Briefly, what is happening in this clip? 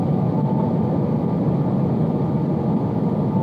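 Steady cabin noise of an Airbus A320 descending to land: engines and rushing air heard from a seat over the wing, with faint high tones coming and going.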